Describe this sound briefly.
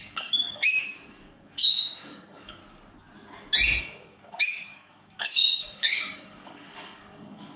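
Peach-faced lovebirds giving loud, shrill chirping calls in quick clusters, with short pauses between the runs.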